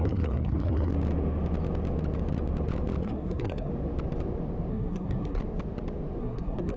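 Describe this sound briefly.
Bus engine and tyre noise heard from inside the cabin.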